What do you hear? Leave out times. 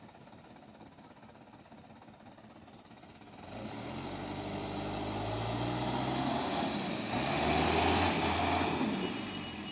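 Diesel engine of a loaded Mitsubishi light truck working under load on a rough dirt track.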